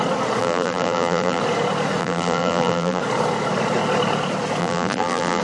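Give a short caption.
Diesel engine of a river hire cruiser running steadily at low speed, a constant low hum, as the boat moves past close by.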